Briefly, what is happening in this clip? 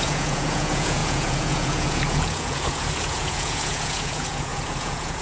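Boat engine running with a low, steady hum under a continuous rush of water and wind as the boat moves through the sea.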